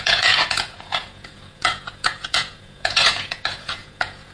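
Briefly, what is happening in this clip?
Metal spoon scraping and clinking against the inside of a stainless steel mixer-grinder jar as thick batter is scraped out, in a string of separate short knocks and scrapes.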